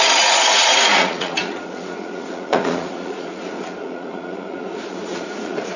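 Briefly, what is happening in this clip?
Cordless impact driver running on the nut of a lawn edger's blade spindle.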